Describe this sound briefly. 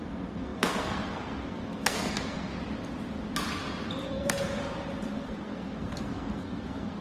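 Badminton rackets hitting a shuttlecock back and forth in a rally.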